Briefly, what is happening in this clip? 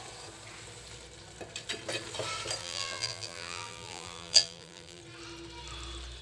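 A steel spoon stirs and scrapes Maggi noodles in a metal pot on a gas burner, with the wet masala sizzling under the scattered clinks of spoon on pot.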